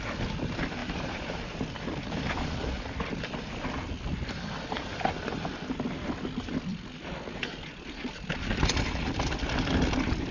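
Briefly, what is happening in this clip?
Mountain bike descending a rough downhill trail: tyre noise with frequent irregular rattles and knocks over bumps, under wind on the microphone.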